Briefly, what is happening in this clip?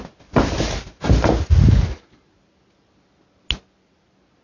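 Rustling and knocking of a hand-held phone being moved about.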